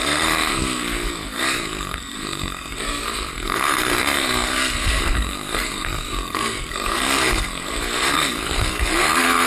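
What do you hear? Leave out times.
Pit bike's 150 cc single-cylinder four-stroke engine being ridden hard, its pitch rising and falling over and over as the throttle is opened and shut through the corners, heard from a helmet-mounted camera.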